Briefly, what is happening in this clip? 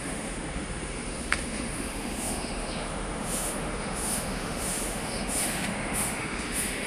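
Insects calling.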